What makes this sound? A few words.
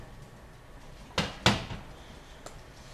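forceps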